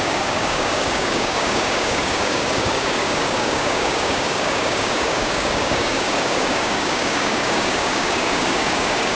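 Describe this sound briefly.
Fast-flowing forest stream rushing steadily over rocks, growing slightly louder in the later part.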